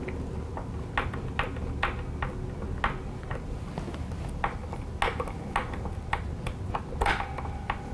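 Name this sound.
screwdriver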